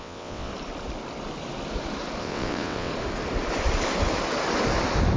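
Small ocean waves breaking and washing up a sandy beach at the waterline, the surge building louder through the second half. Wind rumbles on the microphone.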